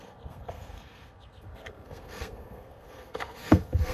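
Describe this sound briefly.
Dough being kneaded by hand on a floured wooden board: soft pressing and rubbing with a few dull thumps as it is pushed and folded.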